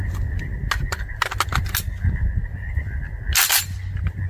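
Handling noise from an AK-style rifle: a run of light, sharp clicks, then a louder double clack about three and a half seconds in, and a couple of faint clicks near the end.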